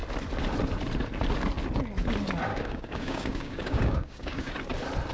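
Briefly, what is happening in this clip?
Chromag Rootdown hardtail mountain bike ridden fast downhill on a dirt trail: tyres rolling over dirt and roots, with the frame and drivetrain rattling and knocking over bumps and wind on the microphone, a few sharper knocks standing out.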